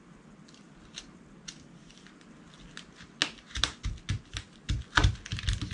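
Hands pressing and rubbing a cardstock panel down onto a card base on a cutting mat. A few faint paper ticks come first, then from about three and a half seconds on a run of short thumps and paper rustles.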